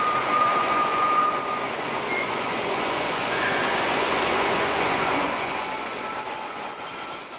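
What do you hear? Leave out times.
Night train hauled by BB 67400 diesel locomotives pulling into a station.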